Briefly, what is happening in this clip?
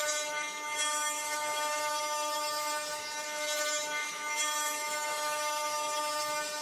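CNC router spindle milling a wooden block, a steady whine of evenly spaced tones over a hiss of cutting, its level rising and dipping a little as the bit moves through the wood.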